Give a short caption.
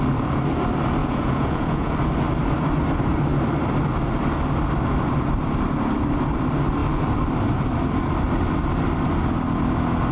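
Suzuki DR-Z400's single-cylinder four-stroke engine running steadily at road speed with wind and tyre noise, heard from the bike in a road tunnel.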